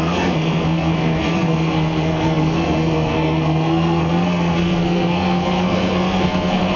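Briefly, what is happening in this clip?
Ski-Doo two-stroke E-TEC snowmobile engine running at trail speed, with wind on the microphone.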